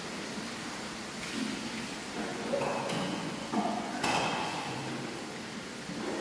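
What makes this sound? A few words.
metal bowl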